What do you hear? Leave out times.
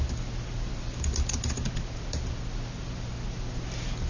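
Typing on a computer keyboard in short bursts of clicking keystrokes with pauses between them, over a steady low hum.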